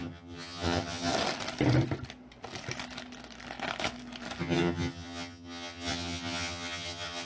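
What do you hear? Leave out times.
Thin clear plastic bags crinkling and crackling as they are handled and opened to free tiny miniature pieces.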